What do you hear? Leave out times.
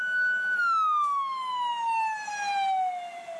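Fire engine and rescue ambulance sirens wailing.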